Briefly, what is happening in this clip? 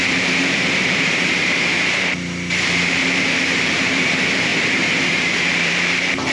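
High-pressure car wash wand spraying water onto a car's body: a loud, steady hiss with a low pump hum underneath. The hiss dips briefly a few times.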